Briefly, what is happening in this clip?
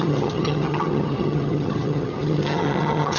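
Hand hammer blows on hot steel.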